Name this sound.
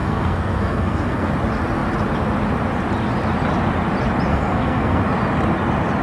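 outdoor ambience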